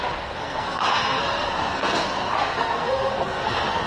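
Ice hockey game at an indoor rink: a steady wash of rink noise with faint, distant shouts from players, and one sharp knock about a second in.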